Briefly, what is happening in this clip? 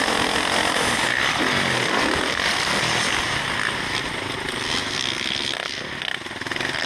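Motocross bike engine revving hard and backing off in repeated swells as it accelerates and slows around the track, with a few sharp knocks.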